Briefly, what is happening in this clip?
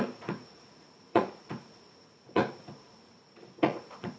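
Hand awl pricking into the leather at the stitching line, over a cutting mat.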